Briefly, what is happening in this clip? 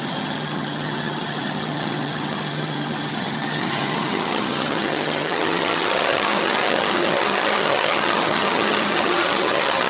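Light modified pulling tractor's supercharged engines running at a steady idle.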